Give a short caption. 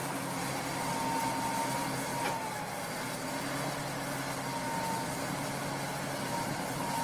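Shantui SD16 crawler bulldozer's diesel engine running steadily as the machine works.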